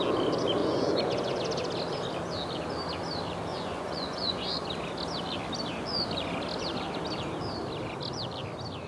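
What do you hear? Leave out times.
Distant jet engine noise from an Airbus A320's CFM56 turbofans at take-off power as the airliner lifts off and climbs away.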